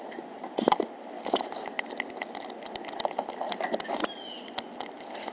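Pygmy marmosets' hands and claws tapping and scrabbling on a hollow plastic treat station close to the microphone: a quick, irregular run of small clicks and knocks, with a louder knock about half a second in. A brief high chirp comes just past the middle.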